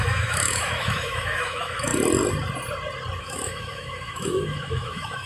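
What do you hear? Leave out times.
Pickup truck driving through floodwater, its engine running and water washing around the wheels, fading gradually as it moves away.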